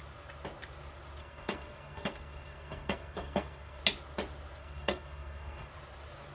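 Metal ladle stirring chunks of meat and vegetables in a metal pot, clinking and scraping against the pot about ten times at an irregular pace, the loudest knock about four seconds in, over a steady low hum.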